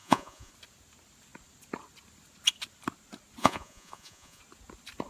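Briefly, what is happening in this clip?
Tennis balls being struck with rackets and bouncing on the court in a rally: sharp pops.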